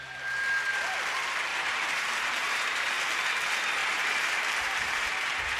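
Audience applause, swelling in about half a second in and then holding steady.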